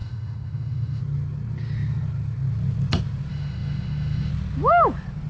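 Steady low rumble of side-by-side off-road vehicle engines going past, with a loud sharp click a little past halfway and a fainter one early on.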